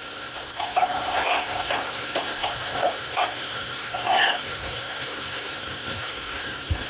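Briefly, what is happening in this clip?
Kitchen tap running steadily into a stainless steel sink while a ceramic plate is rinsed.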